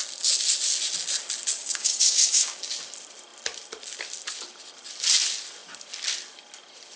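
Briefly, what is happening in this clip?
Seasoning shaken from shaker bottles onto a raw whole chicken in several bursts of falling granules. Between them, the paper under the bird crackles and crinkles as it is lifted and turned.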